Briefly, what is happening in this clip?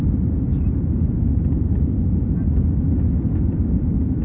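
Steady low rumble of cabin noise inside a jet airliner on final approach with flaps extended, from the engines and the airflow over the wing, with a steady hum tone running through it.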